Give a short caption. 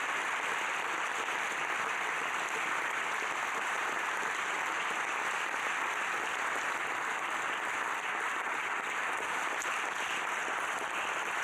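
Theatre audience applauding, a dense, steady clapping that keeps up without a break.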